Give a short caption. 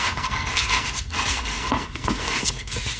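A folded paper poster rustling as it is handled and opened out, with three sharp clicks of the paper.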